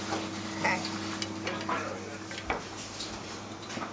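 Hot cooking oil sizzling, with occasional light clinks of metal utensils and dishes over a steady hum.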